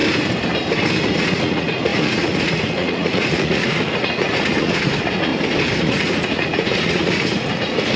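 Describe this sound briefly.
Empty container flat wagons of a freight train (Koki 104 and Koki 107 types) rolling past close by at a steady speed, their wheels clattering over the rail joints in an even rhythm over a continuous rumble.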